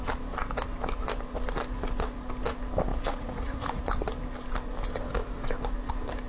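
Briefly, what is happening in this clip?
Close-up crunching and chewing of chocolate-coated ice cream cakes: the hard chocolate shell cracks and crackles in many small sharp snaps.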